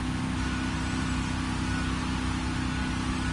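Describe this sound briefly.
Wood-Mizer sawmill's engine running at a steady speed, just after being started.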